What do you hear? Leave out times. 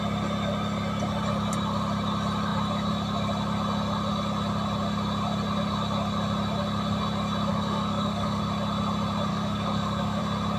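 Hot-air rework station blowing steadily, a constant hum and hiss, as it heats the replacement eMMC chip to reflow its solder onto the Redmi 2 board.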